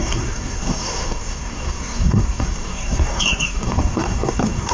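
A hooked redfish thrashing at the surface beside a kayak, making scattered splashes and knocks, one about halfway through and a quick cluster near the end.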